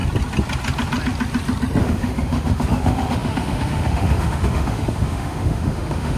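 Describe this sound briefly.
Two-wheel walking tractor's single-cylinder diesel engine running steadily while pulling a loaded trailer, with a rapid chugging firing beat.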